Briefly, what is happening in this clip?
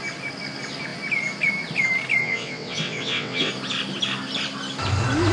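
A bird calling.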